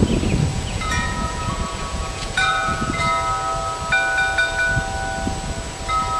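Wind chimes ringing in a breeze: several notes at different pitches struck at irregular moments from about half a second in, each ringing on. Under them is a low rumble of wind on the microphone.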